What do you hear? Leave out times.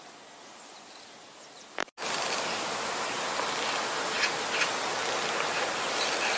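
Outdoor ambience.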